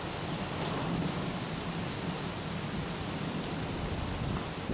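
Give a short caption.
Rain falling steadily in a thunderstorm, an even hiss with a few sharp taps.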